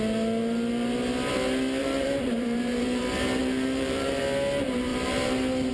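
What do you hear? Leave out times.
Touring race car's engine heard from inside the cockpit under racing load. The revs fall and climb as the car brakes and accelerates, with several sudden jumps in pitch at gear changes.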